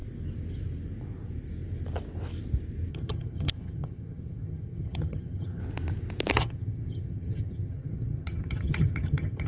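Wind rumbling on the microphone in gusts, with a few faint clicks and ticks; the rumble swells about nine seconds in.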